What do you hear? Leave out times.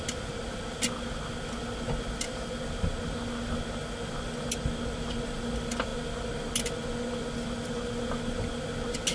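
Stone chess pieces clicking now and then as they are set down on a marble chessboard, over a steady electrical hum.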